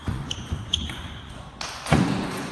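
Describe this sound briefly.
Table tennis rallies: the ball clicks and pings off paddles and table in quick runs.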